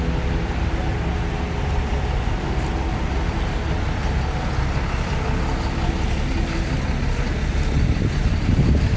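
Steady low rumble of city street traffic, with a brief swell near the end.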